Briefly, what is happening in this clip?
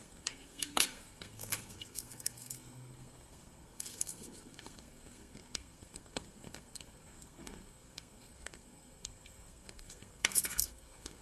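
Steel key scraping and clicking against an ADLC-coated steel watch bracelet link in short bursts.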